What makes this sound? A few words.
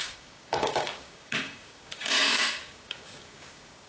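staple gun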